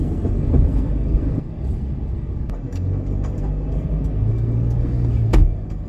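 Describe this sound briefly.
Inside a moving vehicle in the rain: steady engine and tyre noise with a low hum, and light scattered ticks of rain on the glass.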